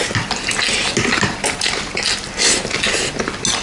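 Instant noodles in broth being slurped and chewed fast, with irregular wet sucking hisses and small smacks, and a sharp click a little before the end.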